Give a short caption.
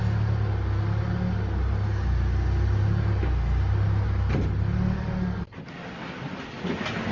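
Yale forklift engine running as it carries a pallet of stacked plastic tubs, its pitch wavering a little.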